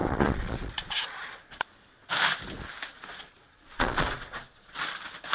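Rustling and crunching as a person steps up to a hut door, a few sharp clicks about a second in, then about four heavy, scuffing footsteps.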